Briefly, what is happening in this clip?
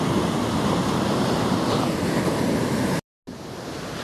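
Heavy shorebreak waves crashing and washing up the sand, in a steady roar that swells as each set breaks.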